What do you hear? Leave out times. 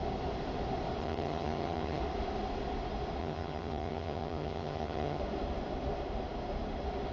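Steady rushing airflow noise inside the cockpit of a Grob 103 glider in free flight, with no engine running; an even, unchanging rush with a low rumble beneath it.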